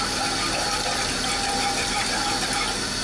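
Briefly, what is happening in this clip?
Wire whisk stirring a cream sauce in a metal saucepan, with sharp clicks as the whisk strikes the pan's side, some in quick runs of three or four, over a steady hiss. The sauce is being whisked as it heats and thickens with gravy granules.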